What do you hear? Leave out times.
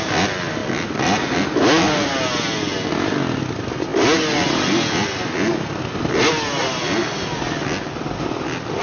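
A pack of motocross dirt bikes revving their engines at the starting gate. The overlapping throttle blips rise and fall in pitch over a steady running drone.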